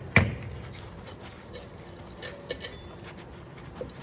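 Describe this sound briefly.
Wrench and metal parts clicking and knocking on a drum-brake backing plate as the brake-line fitting is loosened and the old wheel cylinder is worked free.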